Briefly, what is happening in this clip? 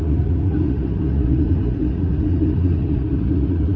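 An engine on tree-service equipment running steadily at a constant speed, a low, even hum with no revving.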